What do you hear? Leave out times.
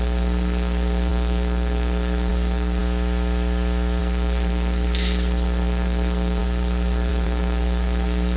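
Steady electrical mains hum, a low buzz with many even overtones over faint hiss, in an otherwise quiet audio feed.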